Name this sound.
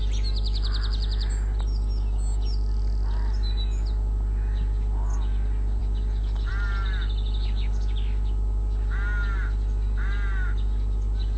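rook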